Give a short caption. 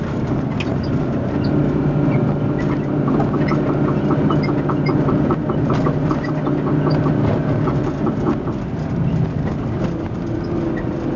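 2002 Volkswagen Eurovan heard from inside the cab while driving: steady engine and road noise.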